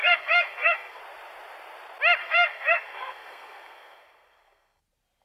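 A bird's hooting call: two runs of three short notes, each rising and falling in pitch, about a third of a second apart, with a fainter fourth note after the second run, over a steady hiss that fades away.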